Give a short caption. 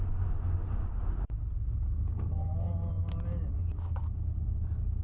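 Road noise of a moving vehicle heard from inside: a loud steady low rumble with rushing tyre and wind noise.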